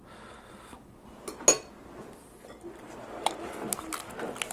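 A metal spoon clinks once, sharply, against a dish. Then come crisp crunches of a romaine lettuce wrap being bitten, growing denser toward the end.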